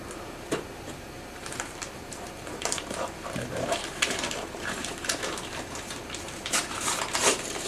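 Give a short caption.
Gift wrapping paper being torn and crinkled by a small child's hands as a present is unwrapped.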